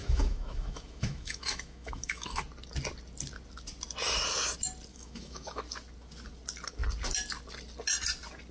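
Close-up eating sounds: a person chewing and slurping glass noodles from a bowl of boat noodle soup, with a long slurp near the middle and small clinks of a metal spoon and fork against the bowl.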